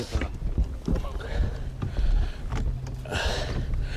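Scattered knocks and rustles of fishing gear being handled on an aluminum boat deck, over a low steady hum, with a brief hiss about three and a half seconds in.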